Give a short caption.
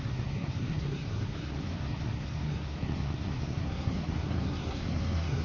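PDQ LaserWash 4000 touchless car wash spraying high-pressure water jets over an SUV: a steady hiss of spray on the car and floor over a low steady hum.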